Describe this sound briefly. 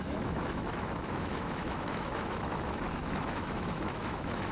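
Wind rushing over the microphone of a moving motorcycle, with the bike's running and road noise underneath; steady and loud.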